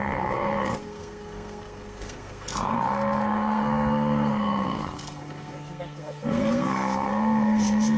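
African (Cape) buffalo bellowing in distress while pinned by lionesses: long, drawn-out moaning calls, three in all. The first breaks off about a second in, and the next two last about two seconds each.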